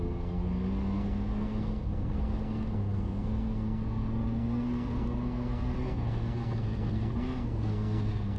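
Mitsubishi Pajero's engine running hard, heard from inside the cab. Its pitch climbs slowly over several seconds, dips briefly near the end and then falls off.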